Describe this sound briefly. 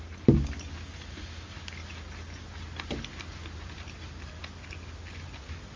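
A person chewing food.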